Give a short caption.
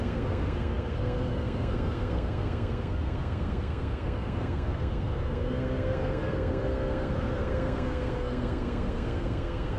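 Motorcycle engine running at highway cruising speed under heavy wind noise on the rider's microphone.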